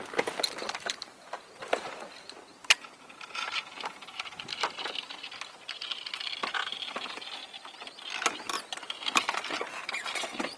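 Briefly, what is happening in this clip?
Evening marsh ambience along the bay shore.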